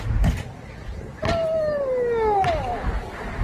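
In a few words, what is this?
child voice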